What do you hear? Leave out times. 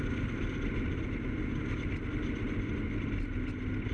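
Piaggio X9 Evo maxi-scooter's engine running under way, with the rush of wind and road noise. The engine note rises and falls as speed changes.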